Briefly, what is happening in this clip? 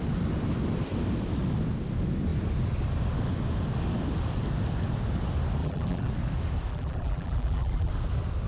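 Steady wind buffeting the microphone, with small waves washing up on a sandy beach.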